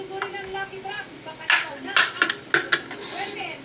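Five or six sharp plastic clicks in quick succession, about halfway through: the snap-fit clips of a Samsung Galaxy S4's thin plastic back cover popping loose as it is pried off the phone.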